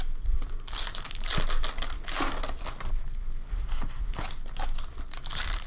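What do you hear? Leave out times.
Foil wrapper of a football trading card pack being handled and torn open by hand: irregular bursts of crinkling and tearing with a few sharp clicks.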